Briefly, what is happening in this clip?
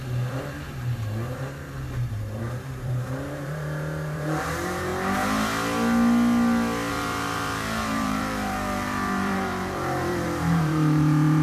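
Cosworth BDG 2.0-litre four-cylinder race engine with twin 48 DCOE carburettors running on an engine dyno.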